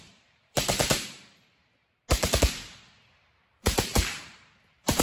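Suppressed 7.5-inch 5.56 piston AR short-barrel rifle with a SilencerCo Saker K, fired fast through a Franklin Armory AR-C1 binary trigger, which fires once on the pull and once on the release. It fires short rapid strings of about four or five shots each, roughly a second and a half apart, then a longer string of about a dozen shots near the end.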